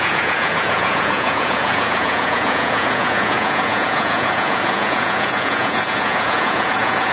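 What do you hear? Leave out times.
Tractor engine running steadily and driving a PTO-powered chaff cutter. The cutter's blades and blower make a loud, even mechanical noise that does not change as fodder is fed in.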